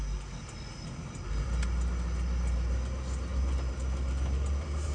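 Chevy Kodiak C4500 truck driving, engine and road rumble heard from inside the cab. The low rumble grows louder about one and a half seconds in.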